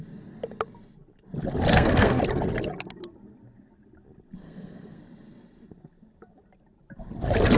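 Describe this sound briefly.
Scuba regulator breathing underwater: a short hiss of inhalation through the demand valve.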